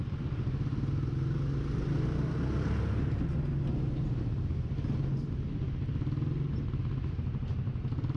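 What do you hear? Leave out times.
Honda PCX 160 scooter's single-cylinder engine running steadily as it rides slowly, with road noise.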